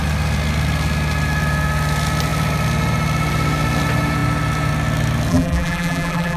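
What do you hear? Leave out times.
CAT 305E mini excavator's diesel engine running steadily while its hydraulically driven Brush Wolf brush cutter spins, with a whine that slowly slides up and down in pitch as the rotor is loaded.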